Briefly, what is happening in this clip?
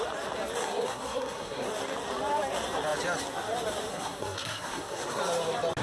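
Indistinct voices of people talking nearby.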